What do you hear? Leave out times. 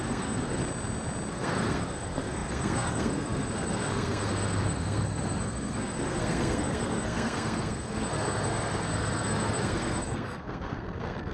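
Brushless electric motor and propeller of a foam RC airplane running under power in flight: a high steady whine over a low propeller buzz, with rushing air across the onboard microphone.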